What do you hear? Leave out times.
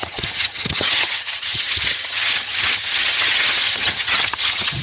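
Footsteps crunching through dry fallen leaves and twigs: a dense crackling that grows louder.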